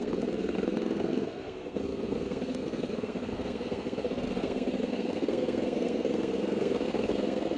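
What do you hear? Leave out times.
Dirt bike engine running steadily under way, heard up close from on board.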